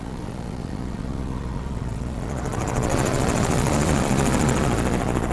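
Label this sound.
helicopter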